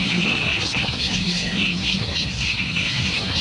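Birds chirping and calling in quick short notes, many overlapping, over a faint low steady background noise.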